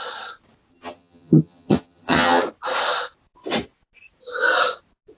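Heavy breathing of a person exerting through press-ups: several short, hard breaths, with a few brief knocks in between, the loudest about a second in. The sound drops out to silence between them.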